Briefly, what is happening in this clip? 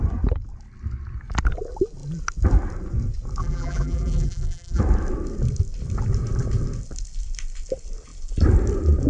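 Water sounds picked up by a camera held underwater: a steady hiss.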